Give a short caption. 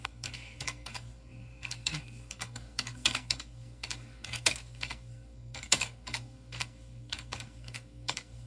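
Typing on a computer keyboard: irregular keystroke clicks, some sharper than others, over a steady low hum.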